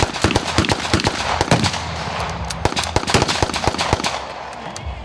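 Rapid, overlapping gunshots from several guns fired at once, several shots a second, thinning out after about four seconds to a few last shots.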